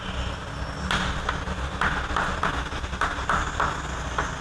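Chalk writing on a chalkboard: a run of short taps and scratches, one for each stroke of the letters, about ten in all, over a steady low hum.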